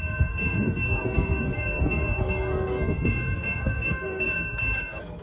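Railroad crossing warning bell ringing steadily while the gate arms rise, over the low rumble of the train moving away. The bell cuts off suddenly about four and a half seconds in as the gates reach upright, the sign that the crossing is clearing after the train has passed.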